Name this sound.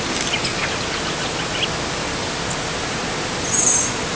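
outdoor ambience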